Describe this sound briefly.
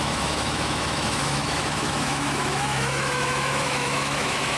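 Engine of a farmer-built straw-gathering machine, converted from an old combine harvester, running steadily as the machine travels.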